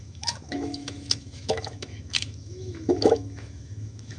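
Knife cutting pumpkin and the chunks dropping one by one into a metal basin of water: a series of sharp plops and knocks, several in about four seconds.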